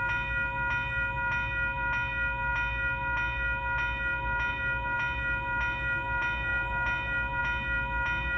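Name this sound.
crossing bell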